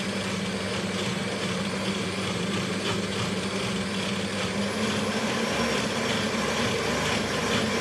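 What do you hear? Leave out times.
Countertop blender motor running on high, blending chickpeas, water and oil into hummus.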